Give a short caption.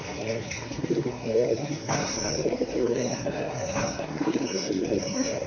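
Doves cooing repeatedly in low, gliding calls, with a few short high chirps.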